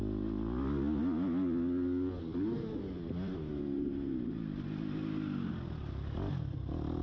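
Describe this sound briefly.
Motocross dirt bike engine revving up and dropping back again and again as the throttle is opened and closed around the track, heard close up from an on-bike camera.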